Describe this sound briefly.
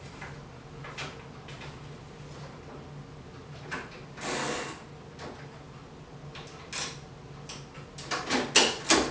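A 1926 Remington No.12 typewriter being loaded with paper: scattered clicks, rattles and sliding scrapes as the paper is fed round the platen and the carriage is moved.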